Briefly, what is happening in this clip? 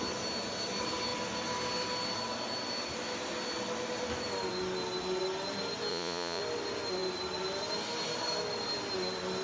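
Bagless upright vacuum cleaner running with a steady motor whine.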